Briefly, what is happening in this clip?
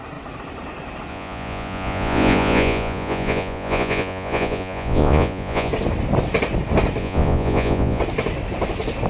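Taiwan Railways push-pull Tze-Chiang electric express train passing close by at speed.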